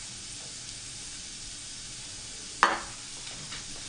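Steady sizzle of food frying in pans on the stove, with one sharp clink a little under three seconds in.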